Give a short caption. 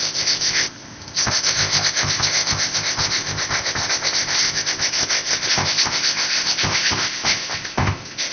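Peeled water yam grated by hand on a perforated plastic grater over a plastic bowl: fast, continuous rasping strokes.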